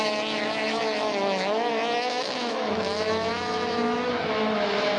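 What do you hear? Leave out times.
Toyota AE86 Corolla drift car's engine revving up and down as it slides, with tyres squealing. The revs rise and fall repeatedly.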